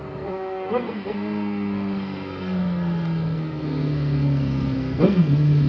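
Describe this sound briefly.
Suzuki GSX-R750 inline-four engine running.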